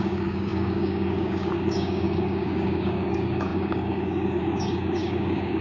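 Diesel engine idling with a steady, even hum, while birds chirp faintly and now and then over it.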